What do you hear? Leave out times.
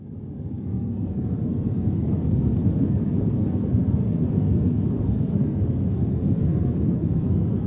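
Steady roar of an airliner's engines and airflow heard from inside the passenger cabin during descent.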